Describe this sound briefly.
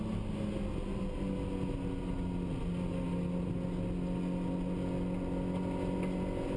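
Racing car's engine heard from inside its own cabin, running hard under load with its pitch climbing slowly.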